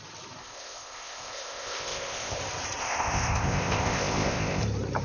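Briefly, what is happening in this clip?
A compact SUV driving slowly past over fallen dry leaves and grass: tyres rustling and crackling through the leaves, growing louder as it nears.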